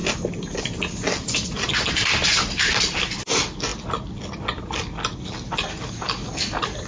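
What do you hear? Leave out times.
Close-miked eating: chewing and biting with wet mouth sounds and sharp crunches.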